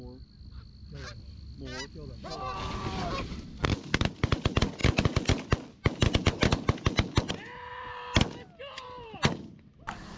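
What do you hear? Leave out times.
A rapid volley of many shotguns firing together at a flock of Canada geese, with the geese honking through and after the shots.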